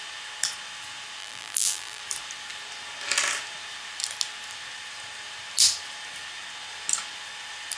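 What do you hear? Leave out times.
K'nex plastic rods snapping into connector pieces.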